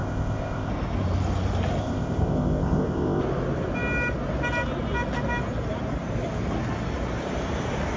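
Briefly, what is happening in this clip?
Steady street traffic, with vehicles passing on the road.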